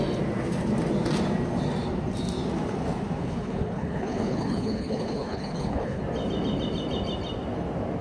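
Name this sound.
bird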